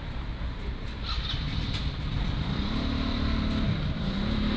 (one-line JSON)
{"title": "Xinxing Rd., Tongluo Township - Small bus station", "date": "2017-02-16 10:46:00", "description": "Small bus station, Traffic sound, The old man is singing, Dog sounds", "latitude": "24.49", "longitude": "120.79", "altitude": "157", "timezone": "GMT+1"}